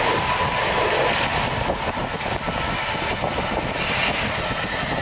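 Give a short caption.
Motorboat engine running steadily, with a noisy, even sound.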